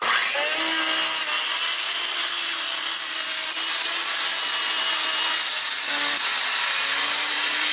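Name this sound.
circular saw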